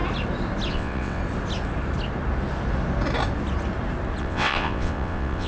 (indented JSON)
{
  "title": "Jardin des Plantes, Paris, France - Ara blue et jaune, Jardin des Plantes",
  "date": "2014-08-18 13:10:00",
  "description": "Recording of Blue-and-yellow macaws.\nAra blue et jaune (Ara ararauna)",
  "latitude": "48.85",
  "longitude": "2.36",
  "altitude": "31",
  "timezone": "Europe/Paris"
}